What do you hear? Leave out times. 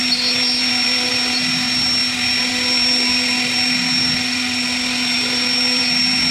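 CNC router spindle running with a steady whine as its small bit cuts carved grooves into a wooden door panel.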